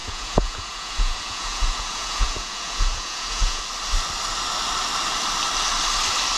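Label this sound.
footsteps and surf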